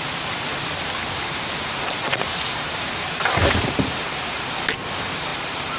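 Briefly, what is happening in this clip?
A handful of clicks and knocks over a faint steady hiss: a plastic kayak hull and fishing gear bumping against fallen logs in the water.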